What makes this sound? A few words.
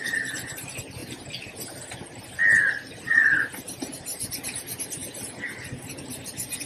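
bird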